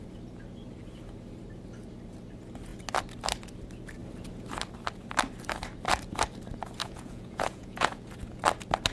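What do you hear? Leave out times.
Plastic Rubik's Cube being turned by hand.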